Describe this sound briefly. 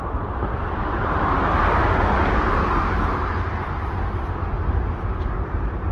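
An unseen vehicle passing by.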